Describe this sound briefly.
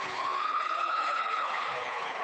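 Basketball game in a gym: a ball dribbled on the hardwood court.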